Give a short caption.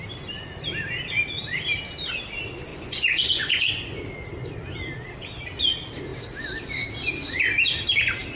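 Songbirds singing in a woodland dawn-chorus manner.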